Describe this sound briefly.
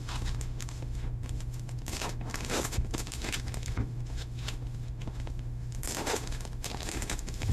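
Foil trading-card pack wrappers being torn open and crinkled by hand, in a run of short rustling bursts, over a faint steady low hum.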